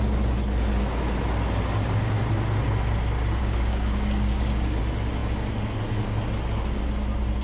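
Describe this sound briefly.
Street traffic with a steady low engine drone from a large vehicle nearby, over road noise.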